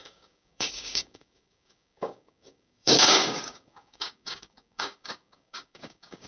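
A few short scraping strokes, the loudest about three seconds in, then a run of light clicks: grooming tools being handled on a stainless steel table while the schnauzer's leg fur is worked by hand.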